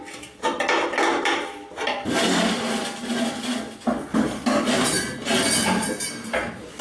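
Irregular metallic clinks and clanks of steel axle parts and mounting hardware being handled and bolted onto the compressor tank's feet, some with a short ring.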